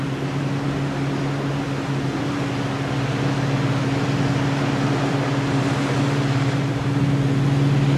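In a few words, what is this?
motorboat engine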